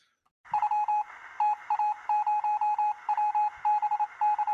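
Telegraph-style beeping: a single steady tone keyed on and off in short and long pulses like Morse code, over a steady hiss of radio static, starting a little under a second in. It is the news-alert intro sting of the podcast.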